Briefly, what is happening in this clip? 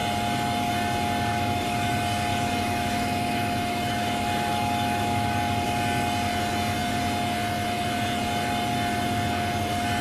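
A Windows system sound put through a 'G Major' effect chain: it starts suddenly.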